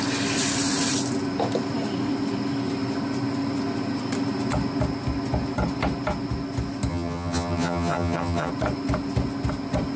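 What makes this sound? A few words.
cleaver chopping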